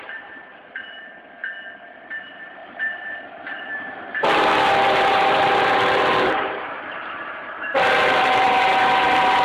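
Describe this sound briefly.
BNSF freight locomotive's air horn, a chord of several notes, starts with a long blast and two short ones. After a pause it sounds the grade-crossing signal: long, long, short, long.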